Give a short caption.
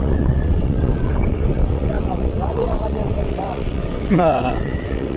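Steady rushing rumble of a vehicle moving along a road, with wind buffeting the microphone.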